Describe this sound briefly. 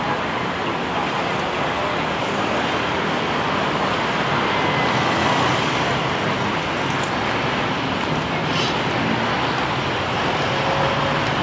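Steady city traffic noise, an even wash of sound with no distinct events standing out.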